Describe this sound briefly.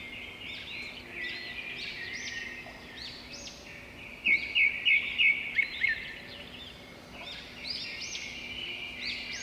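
Songbirds singing.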